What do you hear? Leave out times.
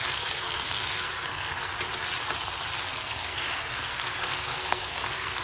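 Mixed vegetables (pui shak greens, potato, pumpkin and brinjal) sizzling in oil in a frying pan while a spatula stirs them.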